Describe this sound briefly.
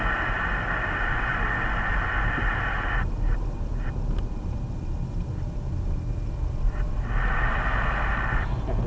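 Road and engine noise heard from inside a car's cabin as it drives and slows onto a gravel shoulder.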